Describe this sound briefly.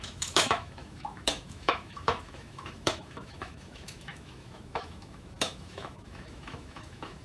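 Metal spoon clicking and tapping against a plastic mixing bowl while stirring glue as slime begins to form.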